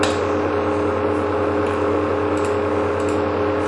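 A few scattered computer mouse clicks and keyboard keystrokes over a steady low hum.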